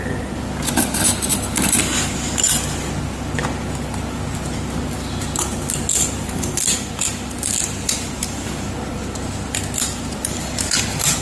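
Aluminium foil tape crinkling and crackling as it is peeled off a circuit board with tweezers, in scattered short clicks.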